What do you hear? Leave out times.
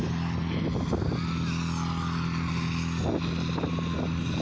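Fire-fighting pump engine running steadily at high speed while it drives water through the hose lines to the spraying jets.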